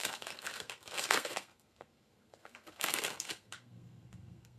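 A plastic chip bag of lime corn chips crinkling as it is handled and opened, in two spells: for the first second and a half and again briefly about three seconds in.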